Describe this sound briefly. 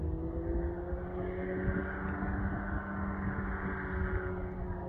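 Powered paraglider's engine and propeller droning as it comes in on final approach, its pitch wavering slightly up and down.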